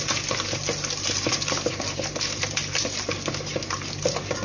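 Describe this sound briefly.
A bare hand squelching and slapping wet whole-wheat-flour batter in a stainless steel bowl, a dense run of small wet pats and crackles.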